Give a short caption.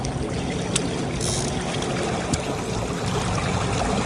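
Boat motor running steadily under way, with water rushing past the hull.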